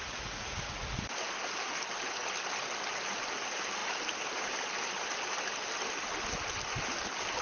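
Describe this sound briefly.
Shallow rocky creek rushing and splashing steadily over stones in riffles, with a few brief low rumbles underneath.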